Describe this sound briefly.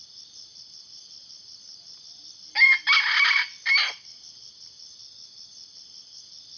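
Junglefowl rooster crowing.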